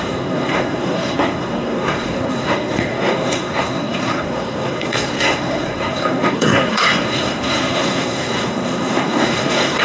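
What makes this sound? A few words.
fork and bowl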